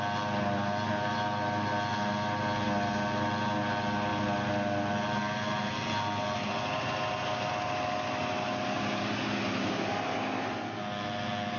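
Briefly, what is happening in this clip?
John Deere self-propelled forage harvester chopping grass silage with a tractor and trailer running alongside: a steady, loud engine drone with a constant high whine from the chopping and blowing.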